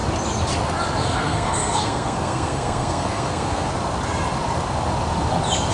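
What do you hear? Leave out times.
Outdoor background noise: a steady low hum with scattered faint bird chirps.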